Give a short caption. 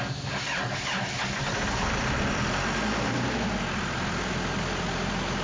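Sullair 375 DPO-JD trailer-mounted rotary screw air compressor.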